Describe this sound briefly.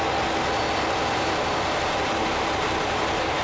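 Diesel railcar idling at a station platform: a steady engine drone with a constant hum.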